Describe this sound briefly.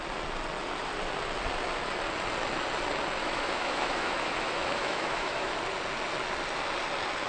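Garden hose spray nozzle spraying water onto a tent's fabric.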